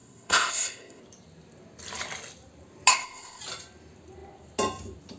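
Metal cup and cooking pots clattering: four short metallic clinks and knocks spaced a second or so apart, as water is scooped by the cupful for the pressure cooker.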